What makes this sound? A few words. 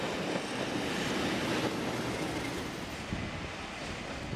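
diesel train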